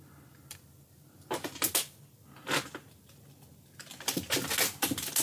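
Footsteps crunching and rustling through dry, dense undergrowth. A few single crunches come first, then a quick run of them near the end that stops suddenly.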